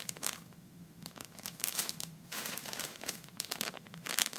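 Clear plastic bag crinkling in irregular bursts as it is handled, with grey plastic model-kit runners inside.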